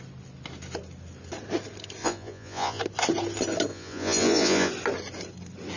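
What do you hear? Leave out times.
Irregular small metal clicks, taps and scrapes of hand tools and a hook pick working on the selector lever and selector shaft of a ZF 5HP24 automatic gearbox.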